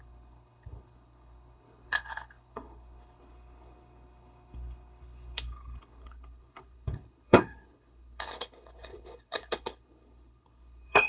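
Scattered clinks and knocks of metal espresso tools being handled and set down on the bench: portafilter, dosing funnel and dosing cup. The sharpest knock comes about seven and a half seconds in, with a quick cluster of clicks soon after.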